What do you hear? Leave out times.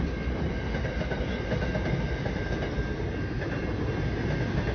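Freight train of container wagons rolling past at a level crossing: a steady, loud rumble of wheels on the rails, with a steady high tone above it.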